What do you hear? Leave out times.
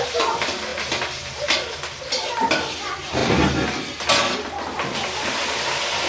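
A metal spoon stirring and scraping in a steel kadhai of hot tempering oil, with sharp clinks against the pan.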